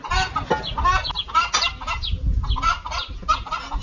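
Chickens clucking: a run of short, pitched calls one after another.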